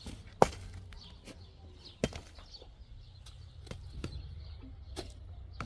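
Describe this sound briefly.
A mattock striking hard, stony soil and rubble again and again at an uneven pace, each blow a sharp knock. Between blows come longer scraping, crumbling passes as loosened dirt and stones are dragged and tumble.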